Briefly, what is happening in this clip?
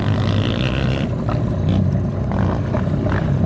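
Small 3.5 hp outboard motor on a dinghy running steadily, with a few light clicks over it.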